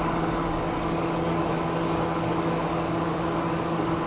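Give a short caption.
CNC vertical mill cutting a metal block under flood coolant: a steady spindle whine over a constant coolant hiss.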